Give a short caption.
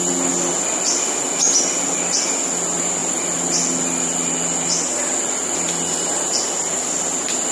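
Insects shrilling steadily at a high pitch.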